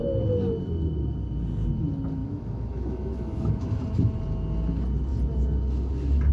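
Trolza 5275.03 Optima trolleybus heard from inside the cabin: its electric traction drive whines, the pitch falling over the first second, under a steady low running rumble. A short knock comes about four seconds in.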